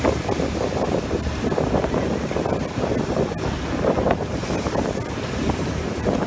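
Motorboat under way at speed: a loud, steady engine drone over the rush of the churning white wake behind it.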